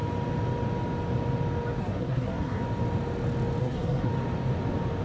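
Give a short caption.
Steady cabin roar of an Airbus A320-family jetliner's engines and airflow during landing.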